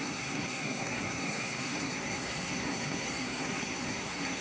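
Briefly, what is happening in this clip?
TIG welding a socket onto a flange: a steady machine drone with a constant low hum under the faint hiss of the arc.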